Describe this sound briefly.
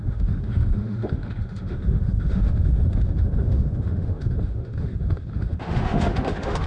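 Wind buffeting the microphone aboard a dinghy under sail, a low rumble.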